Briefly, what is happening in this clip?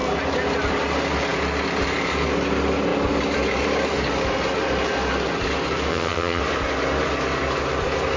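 Electric-motor-driven chaff cutter running steadily while green plant stems are fed into it and chopped, a continuous mechanical hum with a few steady tones.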